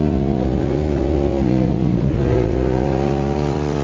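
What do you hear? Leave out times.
Ducati Hypermotard 821 SP's L-twin engine running through a full Termignoni exhaust with dB eater, heard onboard while riding. The revs rise and fall again and again as the rider accelerates out of bends and rolls off, with a low wind rush under the exhaust note.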